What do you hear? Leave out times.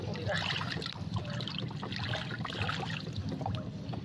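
Seawater trickling and sloshing as a wet fishing net is handled by hand in shallow water.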